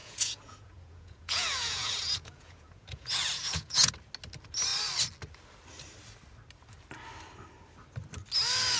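Electric drill-driver whirring in four short runs, its whine rising and falling with the trigger, as screws are driven while the sprayer is being put back together. A few sharp clicks fall between the runs.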